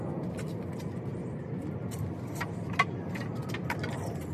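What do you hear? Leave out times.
Steady low rumble of a car driving, with scattered light clicks and jangling rattles.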